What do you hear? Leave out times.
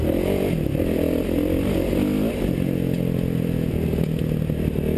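Dirt bike engine running hard under the rider, its pitch rising and falling as the throttle opens and closes through the gears, heard from a helmet-mounted camera with wind on the microphone.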